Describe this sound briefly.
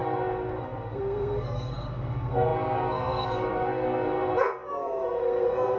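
A train horn sounds in several long blasts, with a low rumble underneath. A dog howls along over it, its wavering howls sliding up and down against the horn's steady chord.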